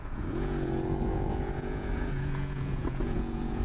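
Sport motorcycle engine running at freeway speed under wind rush, heard from the rider's own bike; its pitch rises slightly about half a second in, then holds steady.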